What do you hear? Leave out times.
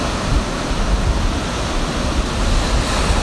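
Ocean surf breaking and washing up the beach in a steady wash.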